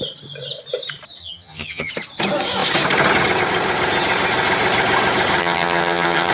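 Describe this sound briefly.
Small birds chirping.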